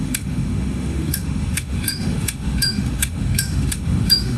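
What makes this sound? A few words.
lighter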